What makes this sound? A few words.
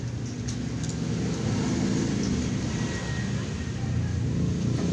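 vehicle engine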